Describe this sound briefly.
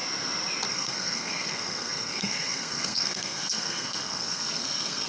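Steady high-pitched insect drone.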